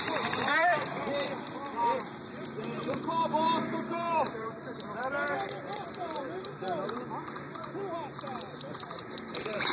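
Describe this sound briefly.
Distant voices calling out across an open field.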